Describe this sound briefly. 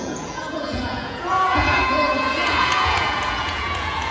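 Basketball game sound in a school gym: a ball being dribbled on the wooden court, with spectators' voices talking and calling out, all echoing in the large hall.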